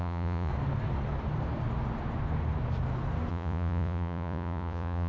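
Steady city street traffic noise from a busy road, with a continuous low rumble.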